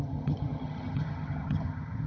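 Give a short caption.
A basketball being dribbled.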